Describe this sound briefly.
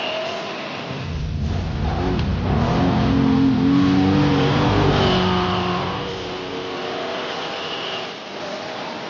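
Off-road race buggy engine revving hard under throttle on a dirt hill climb, rising and falling.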